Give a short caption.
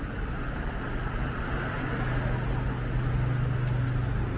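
Road traffic on a city street.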